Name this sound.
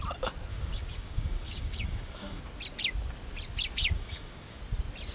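animal calls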